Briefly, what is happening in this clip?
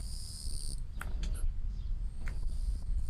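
A tiny knife chopping vegetables on a small wooden cutting board, with scattered sharp taps of the blade against the wood.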